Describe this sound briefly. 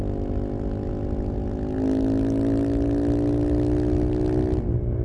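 KTM 690 SMC's single-cylinder engine through an Akrapovic full exhaust, riding on the road. The engine note climbs under throttle several times and drops back at each gear change or when the throttle is eased off.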